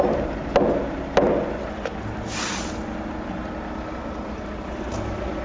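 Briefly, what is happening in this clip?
Hammer blows on wood.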